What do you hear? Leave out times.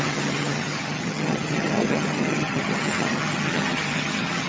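Steady rush of wind and road noise from a moving vehicle, with a low engine hum underneath.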